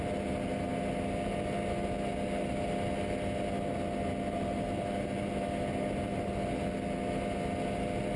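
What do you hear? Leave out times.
Rotax 503 two-stroke twin engine of an ultralight trike running steadily at climb power.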